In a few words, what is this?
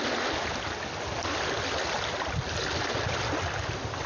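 waves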